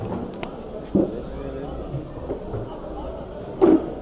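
Background voices and chatter of people at a busy flea market. Two short, louder sounds stand out, one just over a second in and one near the end.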